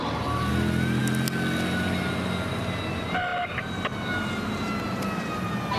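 Fire truck siren wailing, its pitch rising about half a second in and then slowly falling, over the low rumble of the truck's engine. A short extra blast of tone comes about three seconds in.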